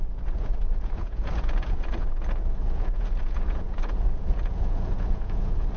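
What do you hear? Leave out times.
A car being driven on town streets, with steady low engine and road rumble heard from inside the cabin. A few faint knocks are scattered through it.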